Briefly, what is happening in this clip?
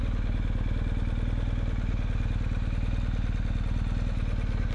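BMW R 1250 GS Adventure's boxer-twin engine running as the motorcycle rolls slowly, a steady low rumble with some wind on the microphone.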